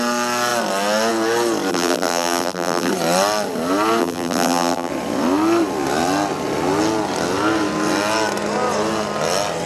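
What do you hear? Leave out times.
Engine and propeller of a radio-controlled 89 Slick aerobatic model plane in flight, its pitch rising and falling over and over as the throttle changes and the plane swings past.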